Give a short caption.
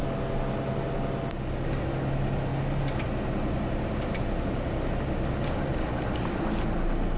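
Cab interior sound of a 2013 Ram 3500 dually pickup driving along, its 6.7-litre Cummins inline-six turbo diesel running under road and tyre noise.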